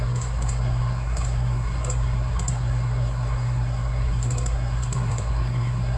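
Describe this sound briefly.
Computer mouse clicking at irregular times, single clicks and quick runs of several, over a steady low electrical hum.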